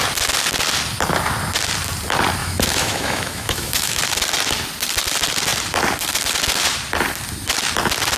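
Aerial fireworks going off overhead: sharp bangs at uneven intervals, many in quick succession, with crackling and hissing between them.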